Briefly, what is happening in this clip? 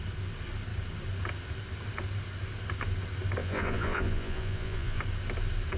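Airflow rushing over an LS4 glider's canopy, heard inside the cockpit as a steady rush with a low rumble.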